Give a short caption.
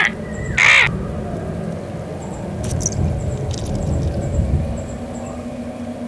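Thunder rumbling.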